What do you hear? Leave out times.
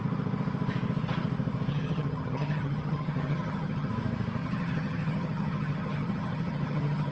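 Small engine of a walk-behind rotary tiller running steadily under load as it turns soil.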